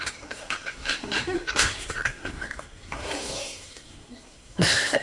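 A man panting, gasping and spluttering with his tongue out after downing a foul-tasting shot of herring juice, with a louder burst about four and a half seconds in.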